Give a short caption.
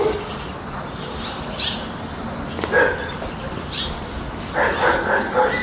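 A dog barking.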